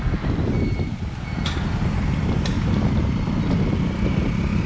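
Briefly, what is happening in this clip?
Motorcycle riding through town traffic: a steady low rumble of the engine and wind on the microphone.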